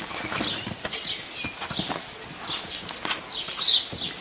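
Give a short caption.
A litter of puppies play-fighting: scuffling and scrabbling paws with many small taps and knocks, and short high squeaks now and then.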